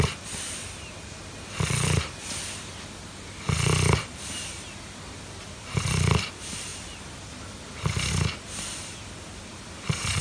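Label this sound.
dog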